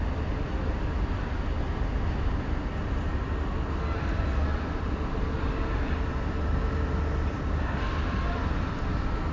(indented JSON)
{
  "title": "Berlin, Plänterwald, Spree - cement factory at night",
  "date": "2015-07-18 23:10:00",
  "description": "place revisited on World Listening Day, industrial sounds travelling across the river. The cement factory is busy all night and day.\n(Sony PCM D50, DPA4060)",
  "latitude": "52.49",
  "longitude": "13.49",
  "altitude": "23",
  "timezone": "Europe/Berlin"
}